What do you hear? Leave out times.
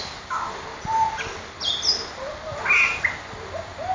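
Butcherbird singing: a loose run of clear whistled notes, many sliding up or down in pitch, with short gaps between phrases.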